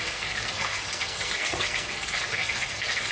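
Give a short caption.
Chopped okra, tomato and green pepper sizzling steadily in a pot on the stove, a fine continuous crackle.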